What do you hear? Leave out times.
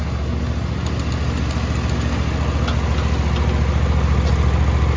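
An engine idling steadily, its even pulsing note growing gradually louder.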